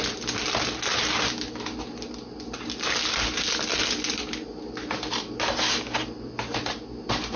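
Plastic Ziploc bag crinkling as hands handle it and press its zipper seal closed, in irregular crackles, busiest about half a second in and again around two and a half to three and a half seconds in.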